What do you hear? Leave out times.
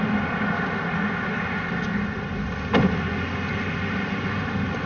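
Street traffic ambience with vehicles, under a steady unchanging drone.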